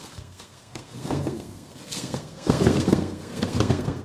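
Cardboard shipping case being handled: flaps pulled back and the boxes packed inside bumped and shifted, giving a run of irregular rubs and knocks that is busiest in the second half.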